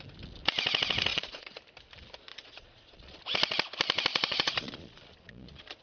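Airsoft rifle firing two full-auto bursts: a rapid, even rattle of shots about half a second in, and a longer one of just over a second about three seconds in.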